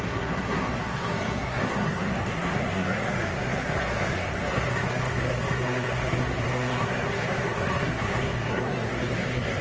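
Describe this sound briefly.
Plastic film crushing and washing line running, its motors, conveyors and washing machinery giving a loud, steady mechanical drone with several steady hum tones over it.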